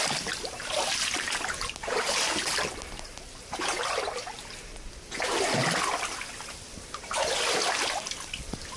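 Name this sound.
footsteps in water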